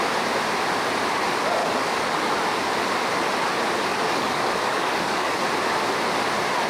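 Waterfall pouring steadily into a rock pool: an even, unbroken rush of falling water.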